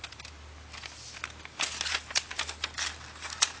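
Stiff foil origami paper being handled and folded into a diagonal fold: scattered crinkles and ticks from the paper, over a low steady hum.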